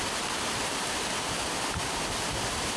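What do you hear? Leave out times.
Steady rushing background noise, even and unbroken, growing slightly louder over the stretch.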